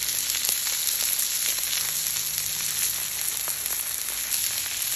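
Beef chuck and New York strip steaks frying in oil on a flat-top griddle: a steady sizzle with scattered small spattering pops.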